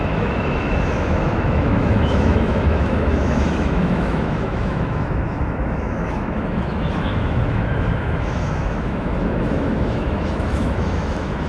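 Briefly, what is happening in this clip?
Airbus A319 jet engines at takeoff power during the takeoff roll: a steady, low rumbling jet noise.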